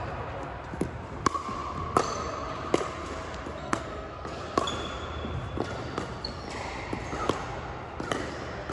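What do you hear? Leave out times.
Pickleball play: hard paddles popping against plastic pickleballs again and again, with the sharp hits ringing in a large indoor hall. Short high squeaks, typical of sneakers on the hardwood court, come in between.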